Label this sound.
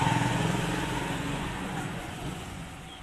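vehicle engine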